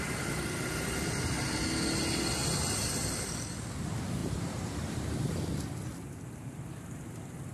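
Motorcycle engine and wind noise while riding. From about four seconds in, the tyres roll through standing water, and the sound eases off near the end.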